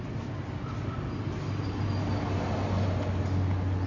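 Steady road traffic noise with a low, even engine hum.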